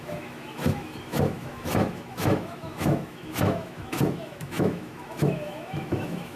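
Kitchen knife slicing a raw peeled sweet potato into thin rounds on a cutting board: about nine even chops, roughly two a second, each stroke knocking the board, getting weaker near the end.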